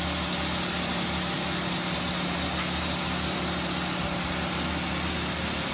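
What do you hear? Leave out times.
Diesel engine of a Junjin truck-mounted concrete boom pump running steadily while it pumps concrete up the boom, a constant drone with no change in pitch.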